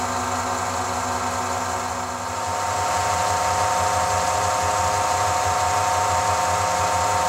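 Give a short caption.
Lathe motor running steadily, turning an acrylic tube: a hum made of several fixed tones over a light hiss.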